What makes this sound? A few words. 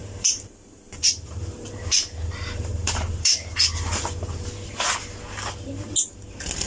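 budgerigar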